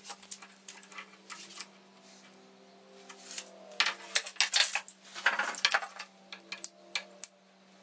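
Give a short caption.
White PVC pipe fittings and pipe knocking and clattering on a wooden workbench as they are picked up and set down, in many irregular sharp clicks and knocks.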